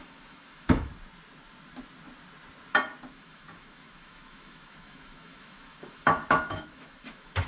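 Cookware clatter: a spoon knocking and clinking against pots and pans on an electric stove, scattered sharp knocks with a cluster around six and a half seconds in, over a faint steady sizzle of ham frying in a skillet.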